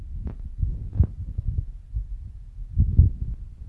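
Handling noise from a handheld phone's microphone: a string of low, irregular thumps and faint rustling, the loudest about three seconds in.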